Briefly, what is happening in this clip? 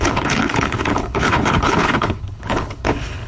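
A cardboard baking soda box being tapped and knocked over a bowl to shake out the last bits of powder.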